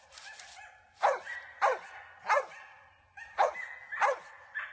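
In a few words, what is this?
dog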